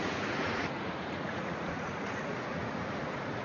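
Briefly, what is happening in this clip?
Steady rush of fast-flowing river rapids, the white water churning over rocks.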